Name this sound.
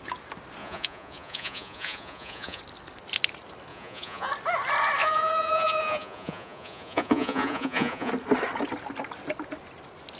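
rooster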